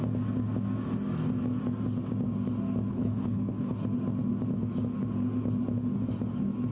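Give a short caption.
Car engine running.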